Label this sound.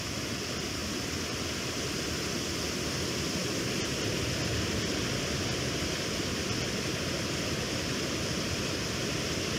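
river rapids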